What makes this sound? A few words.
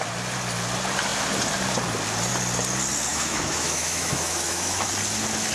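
pickup truck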